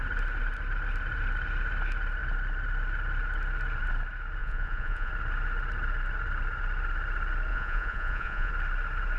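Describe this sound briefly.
Motorcycle engine running steadily under way, mixed with rushing wind over the bike-mounted microphone.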